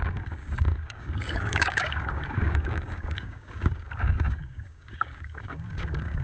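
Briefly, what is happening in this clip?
Surf water sloshing and splashing around a waterproof action camera at the surface, with sharp splashes over a heavy low rumble.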